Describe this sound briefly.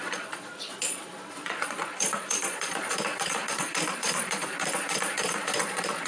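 Metal teaspoon stirring fast in a ceramic mug, clinking against its sides.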